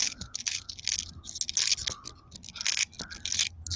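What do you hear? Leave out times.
Canadian nickels and their paper roll wrapper handled by hand.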